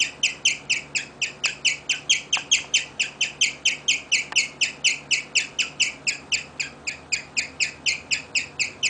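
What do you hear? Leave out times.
A guinea pig chirping.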